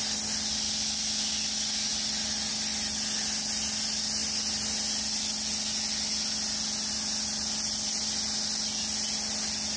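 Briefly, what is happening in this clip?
K3-type air spray gun hissing steadily as it sprays metallic paint in thin coats, with a steady low hum underneath.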